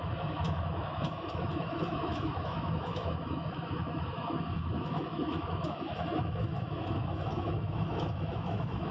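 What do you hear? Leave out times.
Steady engine and road noise heard from inside a vehicle driving at speed on a highway.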